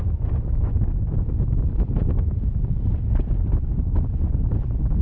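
Heavy wind buffeting on the microphone, a steady deep rumble, over water rushing and splashing past the hull of a Mills 41 racing sailboat moving fast, with frequent short crackles of spray.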